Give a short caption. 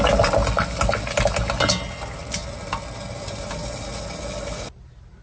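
Water boiling in a stainless steel pot.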